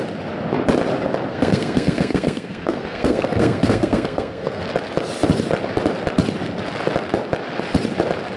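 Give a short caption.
Small consumer firework cakes firing shot after shot: a dense, continuous run of launch thumps, bangs and crackling star bursts with no pauses.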